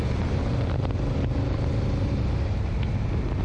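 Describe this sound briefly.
Motorcycle engine running while riding, its pitch rising and falling with the revs, under steady wind rush on the microphone.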